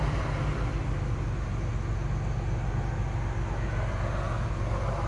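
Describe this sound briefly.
Hydraulic excavator's diesel engine running steadily, heard from the operator's seat, a constant low hum with no change in speed.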